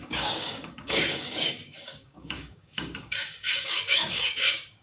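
Metal spatula scraping and stirring dry flour with a little oil in a metal pan as it is toasted on low heat: repeated rasping strokes, about one or two a second.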